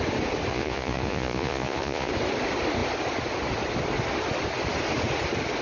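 Ocean surf washing onto the shore in a steady wash of noise, with wind rumbling on the microphone.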